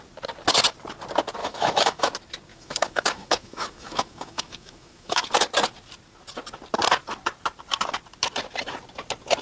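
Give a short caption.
Irregular clicks, taps and rattles of plastic parts and screws being handled as a Roomba 670's vacuum-motor housing is taken apart by hand with a screwdriver, with a couple of short pauses.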